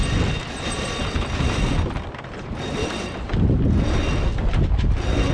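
Wind buffeting the microphone and water rushing along the hull of a small sailing yacht under way, a loud steady rush that dips briefly twice, with a few sharp cracks.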